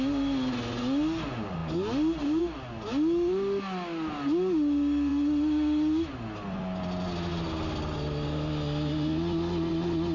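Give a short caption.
Yamaha Banshee YFZ350 quad's two-stroke twin engine being ridden hard, revving up and falling back again and again with the throttle and gear changes.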